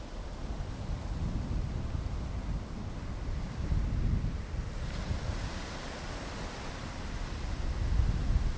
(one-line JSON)
{"title": "Lagoinha do Leste, Florianópolis, Santa Catarina, Brazil - Lagoinha do Leste beach sound", "date": "2021-04-04 10:30:00", "description": "The sound of the Lagoinha do Leste beach before the rain drops.\nrecorded with a ZOOM H1", "latitude": "-27.77", "longitude": "-48.48", "timezone": "America/Sao_Paulo"}